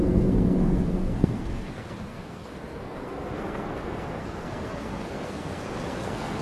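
Thunder rumbling low and loud for about a second and a half, cut off by a sharp click, then steady rain hiss.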